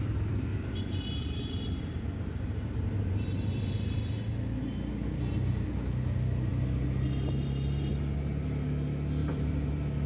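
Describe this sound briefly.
Auto-rickshaw engine running steadily, heard from inside the open passenger cabin amid road traffic. Vehicle horns toot several times.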